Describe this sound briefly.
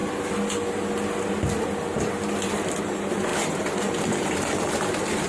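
Hands handling a spiral-bound sketchbook and a plastic-wrapped paper parcel: scattered rustles and crinkles of plastic and paper packaging.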